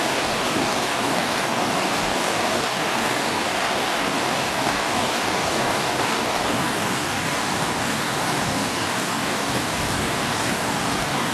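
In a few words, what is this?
waterfall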